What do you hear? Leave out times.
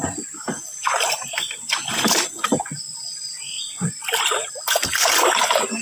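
Hooked baung catfish splashing and thrashing at the water surface beside a wooden boat as it is hauled in on a longline.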